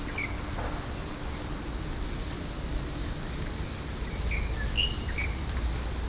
水上巷, 埔里鎮桃米里 - Bird calls
Bird calls, Traffic noise, Stream
Puli Township, 水上巷